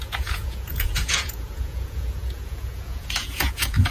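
Colored pencils clicking and rattling in a fabric pencil case as one is drawn out, with paper rustling, then a soft thump about four seconds in as the case is set down on the table.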